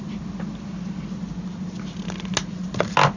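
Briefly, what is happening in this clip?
A marker being handled and used for writing: a faint scratch.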